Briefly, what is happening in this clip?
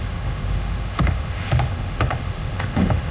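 Computer keyboard keystrokes, irregular clicks in short runs as numbers are typed into a spreadsheet.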